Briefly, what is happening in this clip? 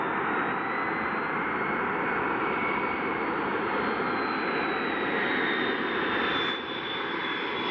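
McDonnell Douglas KC-10A Extender on final approach, its three General Electric CF6 turbofans running as a loud roar with a high fan whine. The whine rises as the jet comes in.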